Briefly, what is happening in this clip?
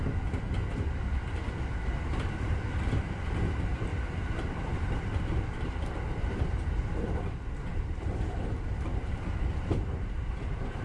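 JR 209 series electric commuter train running along the track, heard from inside the front car: a steady rumble of wheels on rail with clicks over the rail joints and a faint steady whine.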